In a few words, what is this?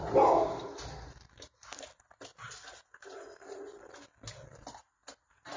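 dog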